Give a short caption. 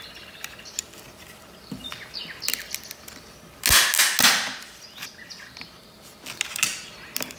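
Hard clear plastic graded-card slab being pried apart with a flathead screwdriver: small plastic creaks and ticks.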